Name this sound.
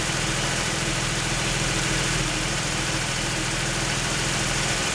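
car engine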